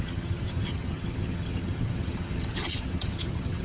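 Mostly near silence with a low hum, then a few faint clicks and scrapes of thick plastic ID cards being handled and turned over, clustered in the second half.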